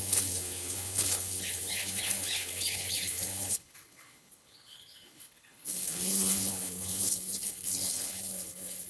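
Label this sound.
carpenter bee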